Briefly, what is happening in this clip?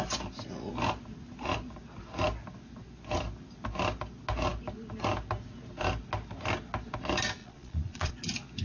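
Handheld manual can opener cranked around a tin can of diced tomatoes.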